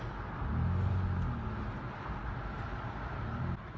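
Muffler-deleted exhaust of a 2013 Ford Explorer's 3.5-litre V6, pulling at steady revs with a low, even tone over road noise; the exhaust note comes up about a second in and cuts off sharply near the end.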